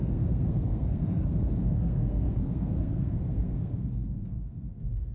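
Loud, steady low rumble heard inside an airliner cabin at touchdown and during the landing roll, easing off in the last second or so.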